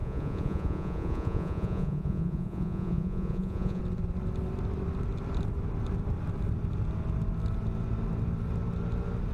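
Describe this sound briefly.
Car engine under full-throttle acceleration, heard from inside the cabin.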